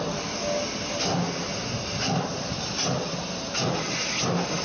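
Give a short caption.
German class 50 two-cylinder 2-10-0 steam locomotive starting a train.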